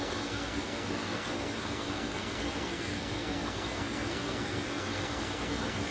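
Steady background hiss with a low hum, unchanging throughout, and a brief soft rush of noise shortly before the end.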